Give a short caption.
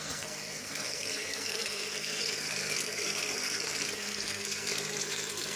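Water trickling from an aquaponics pipe.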